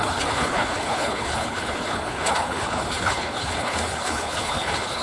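Freight train's open wagons rolling slowly past, a steady rumble of wheels on the rails with one sharper clack about halfway through.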